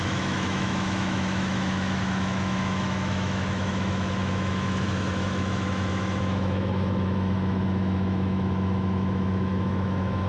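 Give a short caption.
John Deere 9620T tracked tractor's 500-horsepower diesel engine running steadily with a constant low drone while working a field.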